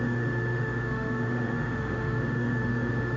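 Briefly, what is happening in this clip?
A 750 kW hydroelectric turbine-generator set running steadily at load.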